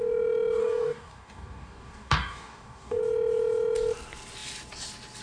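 Telephone ringback tone of an outgoing call: two steady one-second rings about three seconds apart while the call waits to be answered. A sharp click falls between the two rings.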